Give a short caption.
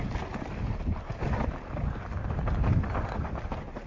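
Wind buffeting the microphone on a fast mountain-bike descent, over the rattle and crunch of the bike rolling across a rough, rocky trail.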